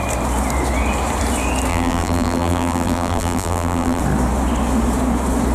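Wild boars and their piglets grunting low as they move about over forest leaf litter, with a few short bird chirps above a steady outdoor rumble.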